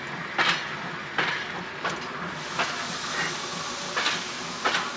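Steam locomotive pulling a train of passenger coaches away, a hissing chuff about every 0.7 seconds over the steady rolling noise of the coaches.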